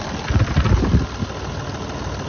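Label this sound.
diesel engine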